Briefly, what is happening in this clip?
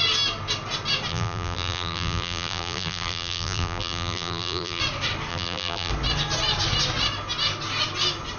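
A colony of zebra finches calling: many short, nasal chirps and beeps overlapping continuously, with wing flutters as the birds move about the cage. A faint steady hum runs underneath.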